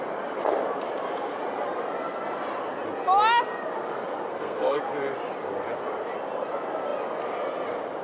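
Curling arena ambience with a steady background hum. A single sharp knock comes just under a second in, and a short shouted call rising in pitch comes a little after three seconds, with a briefer call near five seconds.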